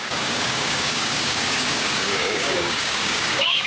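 Heavy rain pouring down onto pavement, a loud steady hiss.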